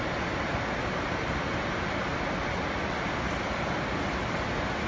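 Steady workshop machinery noise: a loud, even hiss that does not change.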